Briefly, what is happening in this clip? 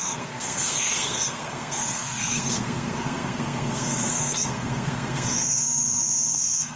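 Nova Flair nail dust collector fan running with a steady low hum.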